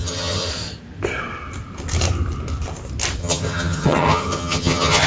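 Scissors snipping through a plastic mailing bag, then the crinkle and rustle of the plastic packaging being handled and pulled open, loudest about four seconds in.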